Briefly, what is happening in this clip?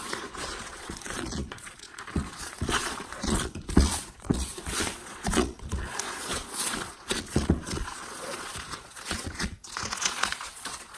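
Soft glossy slime mixed with clay being squeezed, stretched and folded by hand in a glass dish: sticky squishing with many small irregular crackles and pops.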